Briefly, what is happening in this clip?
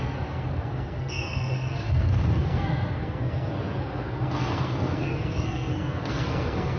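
Badminton hall sound: rackets hitting shuttlecocks, sneakers squeaking briefly on the wooden courts and faint voices, over a steady low hum.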